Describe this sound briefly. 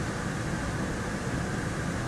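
Steady hiss of background noise on the recording, even in level, with no distinct clicks or other events.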